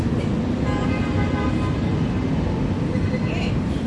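Steady city traffic noise from the streets below, heard from high up.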